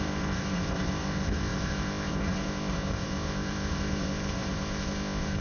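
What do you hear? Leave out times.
Steady electrical mains hum with a buzz of many overtones, unchanging throughout.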